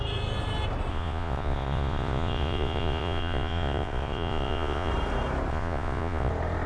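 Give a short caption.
Motorcycle riding through dense city traffic.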